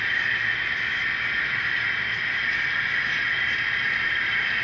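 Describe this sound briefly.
Model-railroad diesel locomotives running steadily along the track: a steady engine drone and hiss from the sound-equipped locomotives' small speakers, mixed with the train rolling on the rails.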